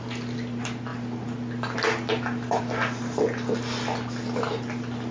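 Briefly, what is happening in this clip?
Bullmastiff puppy lapping water from a stainless steel bowl, with irregular wet clicks and splashes that come in clusters.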